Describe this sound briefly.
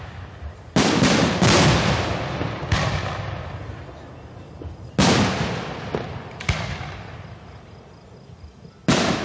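Aerial firework shells bursting at close range in quick succession.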